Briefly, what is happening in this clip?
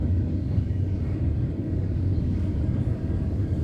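Intermodal freight train's well cars, loaded with trailers and double-stack containers, rolling past in a continuous rumble of steel wheels on rail.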